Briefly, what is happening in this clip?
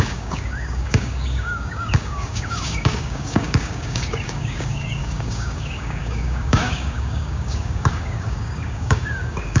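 Basketballs bouncing on a hard court.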